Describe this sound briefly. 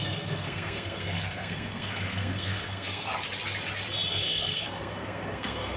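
A spatula scrapes and knocks in an iron kadai of frying onions and chillies.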